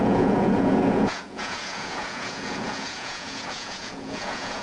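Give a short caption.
Hand-held hose nozzle hissing as it clears chips from the vise and table of a Haas CNC mill.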